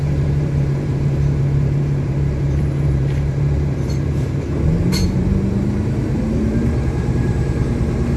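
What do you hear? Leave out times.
Cummins ISL inline-six diesel of a 2010 Nova Bus LFS city bus, heard from inside the cabin.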